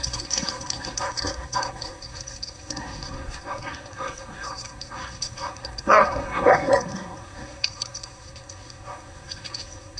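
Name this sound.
dog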